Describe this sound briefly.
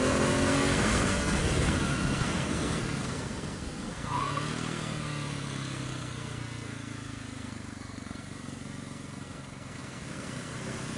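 Husqvarna TR 650 Strada's single-cylinder engine under way, its pitch climbing in several pulls as the bike accelerates, with breaks between them at the gear changes, over steady wind rush.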